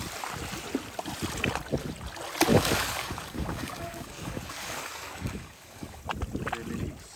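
Water splashing and sloshing as a fishing net is hauled up by hand over the side of a boat, with irregular splashes and short knocks; the loudest splash comes about two and a half seconds in.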